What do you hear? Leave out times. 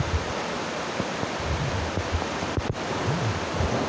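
Steady rushing of a muddy river in flood, flowing fast over rocks.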